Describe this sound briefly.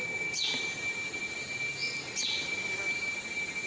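Rainforest ambience.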